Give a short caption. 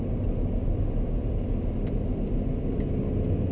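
A 2003 BMW M5's 4.9-litre V8 heard from inside the cabin while driving, over a steady rumble of road and tyre noise.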